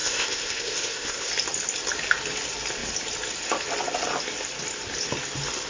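Onions sizzling in hot oil in a large pot, stirred now and then with a utensil, with a few light scrapes; the sizzle eases off slightly.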